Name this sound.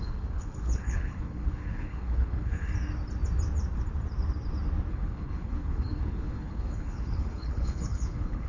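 birds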